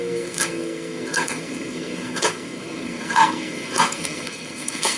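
Wood chisel paring the router-rounded corners of a mortise housing in a timber by hand: faint, sharp ticks at irregular intervals, about one a second, as chips are sliced off.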